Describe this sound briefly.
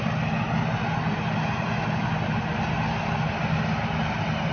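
New Holland TC5070 combine harvester running at a steady pitch as it cuts barley: an even diesel drone that does not rise or fall.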